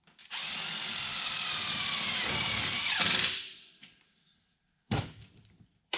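Cordless drill running for about three seconds, driving a screw into a sheet-metal pipe joint; its motor pitch sags just before it stops as the screw seats. Two sharp knocks follow a couple of seconds later.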